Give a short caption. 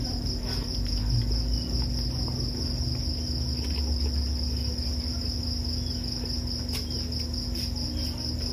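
Crickets chirring steadily in a continuous high pulsing drone, over a low steady hum. A few sharp clicks and soft low knocks of eating and handling dishes at the table come through now and then.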